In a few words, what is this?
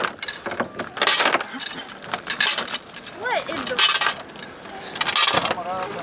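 anchor chain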